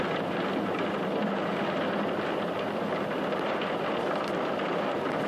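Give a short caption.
Heavy downpour with hail.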